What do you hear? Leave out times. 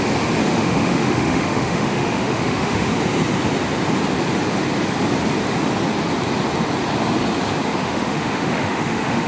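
Ocean surf washing onto a rocky beach: a steady rushing wash that swells a little a couple of times as waves break.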